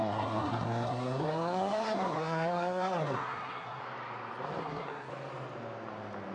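Cupra Formentor VZ5's turbocharged five-cylinder engine, breathing through an Akrapovič Evolution exhaust, accelerating away. The revs climb for about two seconds, dip briefly, climb again, then drop about three seconds in to a steadier, quieter note as the car moves off down the road.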